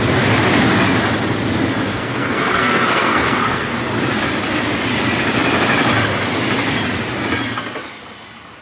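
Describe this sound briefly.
A freight train hauled by a Siemens Vectron (class 193) electric locomotive approaches and passes at speed, pulling empty container flat wagons.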